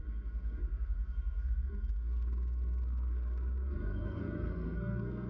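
Side-by-side UTV's engine running while driving, under heavy wind rumble on the microphone from the open cab. About three and a half seconds in, the engine note becomes clearer and starts to rise as it speeds up.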